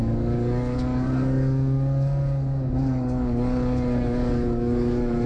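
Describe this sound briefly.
Rally car's engine heard from inside the cockpit at full stage pace on a gravel road. The engine pitch climbs, holds and drops back several times as the driver works the throttle and gears, over a steady rumble of road noise.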